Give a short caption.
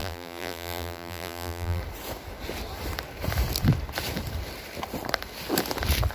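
Footsteps through moss and low shrubs on a forest floor, an irregular run of soft steps with rustling of the plants.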